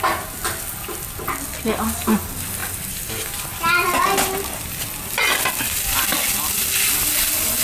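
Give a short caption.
Fried rice being stirred and tossed in a hot wok with a metal spatula: metal scraping across the pan over frying sizzle.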